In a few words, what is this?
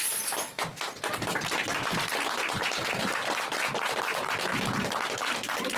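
applause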